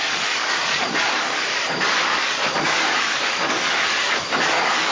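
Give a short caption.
High-velocity pet dryer blasting air through its hose and nozzle over a wet dog's coat: a loud, steady rush of air with a steady high whine from the motor. The air sound shifts as the nozzle moves over the dog.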